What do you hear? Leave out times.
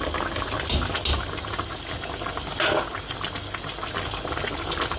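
Large steel pot of meat stock boiling hard: steady bubbling, with a few sharp clicks scattered through it.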